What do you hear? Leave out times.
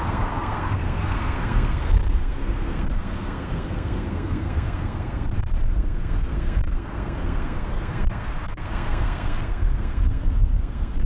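Jet airliner engines running at taxi power.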